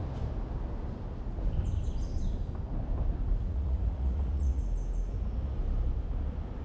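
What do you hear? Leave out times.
Road noise from a car driving through city traffic: a steady low rumble of engine and tyres, with short runs of high chirps a few times.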